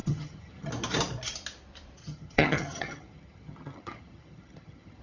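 Kitchen handling noises from a plastic bag and a metal pot of lentils: a few separate rustles and knocks, the loudest about two and a half seconds in.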